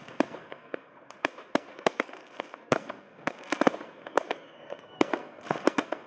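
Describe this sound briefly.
Aerial fireworks display.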